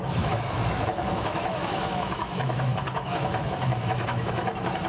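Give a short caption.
The Mirage volcano attraction erupting: a loud, continuous hissing rush from its gas fire jets and water spray, with a low drone that comes and goes beneath it.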